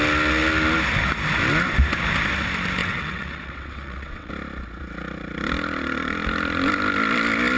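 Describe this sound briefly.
A 2007 Suzuki RM-Z450's four-stroke single-cylinder engine, revving up and falling off again and again through a lap of a dirt track. It is heard over a steady rush of wind on the helmet camera, with a few sharp low thumps.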